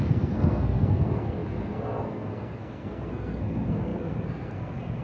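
Jet airliner engines passing high overhead as the plane climbs out after takeoff: a low, steady noise that fades over the first few seconds and then holds.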